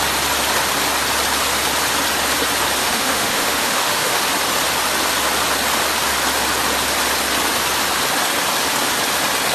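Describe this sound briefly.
Steady rush of water from a stream cascading over rocks.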